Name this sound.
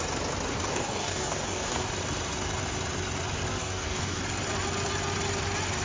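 tractor engine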